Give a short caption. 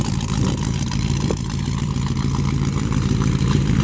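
1956 Ford F-100's 272 V8 idling steadily.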